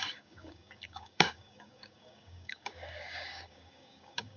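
Close-up eating sounds of a person chewing ramen noodles, wet mouth sounds with a few sharp clicks scattered through, the strongest about a second in.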